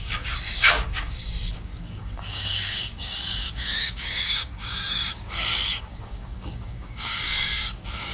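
Short bursts of rustling and brushing right at the microphone as French lop rabbit kits move through the long grass beside it, coming about once a second from about two seconds in. A single sharp tap about half a second in.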